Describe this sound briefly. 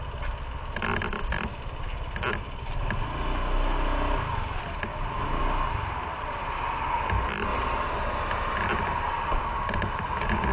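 Steady road traffic noise, with scattered sharp clicks and knocks close to the microphone.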